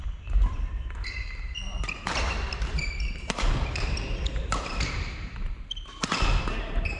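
Badminton doubles rally: sharp racket strikes on the shuttlecock every second or so, sneakers squeaking in short high chirps on the wooden court, and dull footfall thuds on the floor.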